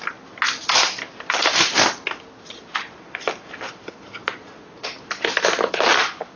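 A bag of coffee being handled, crinkling and rustling in short, irregular bursts.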